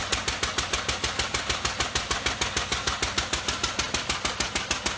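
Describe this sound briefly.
Single-cylinder Lister Junior A stationary engine running at a steady speed, with an even, regular firing beat that stays unchanged throughout. The engine is water-cooled from its tank and running smoothly.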